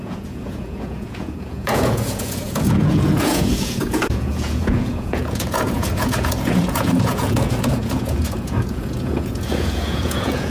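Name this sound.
knife and fork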